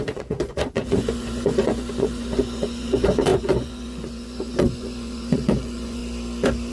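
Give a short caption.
Hands handling plastic wiring connectors and panels in a personal watercraft's engine bay: scattered clicks and knocks with short pauses.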